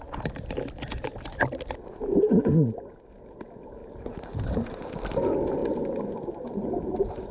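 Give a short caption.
Muffled water sloshing and gurgling of a snorkeler swimming at and just below the surface, heard through a waterproof camera housing in the water. It comes in several louder surges.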